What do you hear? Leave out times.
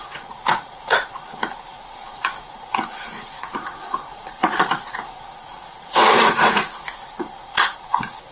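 Hard plastic parts of a model car clicking and tapping against each other as they are handled and fitted together, in irregular sharp clicks.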